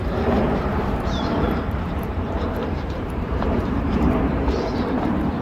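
Outdoor park ambience: a steady low rumble of distant city traffic, with a few faint clicks and a brief bird chirp about a second in.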